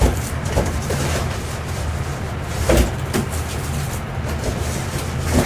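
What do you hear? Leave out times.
Handling noise as plastic card top loaders are fetched: a few short knocks and clicks.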